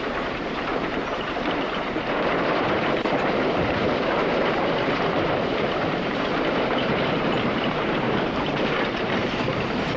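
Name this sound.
wagon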